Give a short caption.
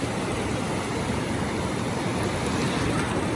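Ocean surf washing in over shallow sand, a steady rushing wash of breaking waves.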